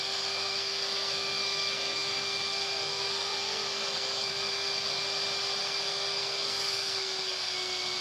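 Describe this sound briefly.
Vacuum cleaner running steadily, its motor whine sitting over a constant rushing hiss.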